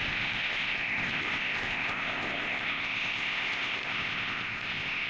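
A Märklin model locomotive running along the layout track, heard from on board: a steady whirring rush of the small motor and wheels on the rails, with scattered faint clicks.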